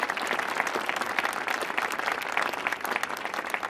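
Audience applauding: many people clapping at once in a dense, even patter.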